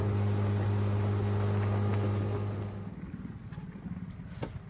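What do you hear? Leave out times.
Outboard motor of a small aluminium fishing boat running at a steady cruising speed, a loud, even hum.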